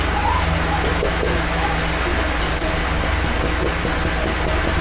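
Irregular soft taps and clicks of a paintbrush dabbing acrylic paint onto a stretched canvas, stippling in grass, over a steady low hum.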